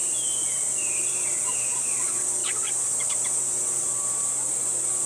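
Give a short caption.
Steady high-pitched drone of insects, with a few short wavering high calls and clusters of chirps now and then.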